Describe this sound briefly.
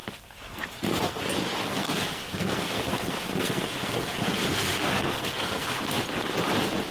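Rustling and shuffling of a person moving about beside a hooped nylon bivvy on dry leaf litter. Scattered small knocks come first.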